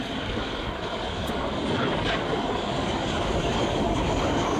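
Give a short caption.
Jet engines of a Boeing 737 airliner on final approach with landing gear down.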